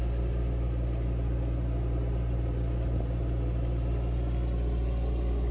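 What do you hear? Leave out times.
A steady, low machine hum.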